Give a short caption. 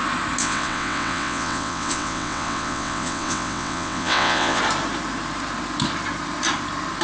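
Scattered metal clicks and clinks as a stainless-steel lifting handle hooks into and draws out the grate of an infrared steak grill.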